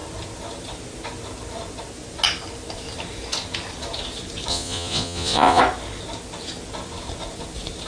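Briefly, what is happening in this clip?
Small clicks and taps of nail-stamping tools on a stamping plate as an image is picked up and stamped, with faint light ticking throughout.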